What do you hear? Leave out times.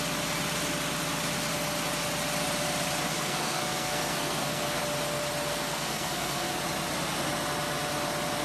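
Hasatsan H230 self-propelled hazelnut harvester running.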